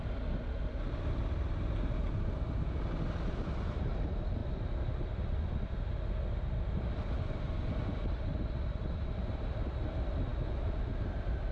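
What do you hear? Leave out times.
Honda NC700X parallel-twin engine running steadily as the motorcycle rides along, with heavy low wind rumble on the onboard camera microphone and a few brief swells of hiss.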